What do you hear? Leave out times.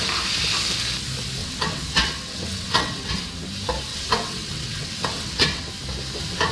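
Pork pieces sizzling in hot oil in a wok.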